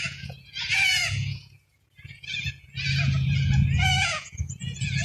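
Harsh, bleat-like animal calls, four or five in a row, each wavering and lasting about half a second, over a low rumble.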